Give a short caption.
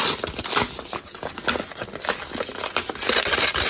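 A small paper envelope being handled and opened: irregular crinkling and rustling of paper, with a few sharper crackles.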